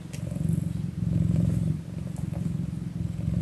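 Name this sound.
cat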